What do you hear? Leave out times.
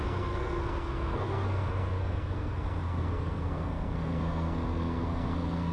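Yamaha YZF-R1's carbureted inline-four engine running steadily under way, its note drifting slowly up and down in pitch.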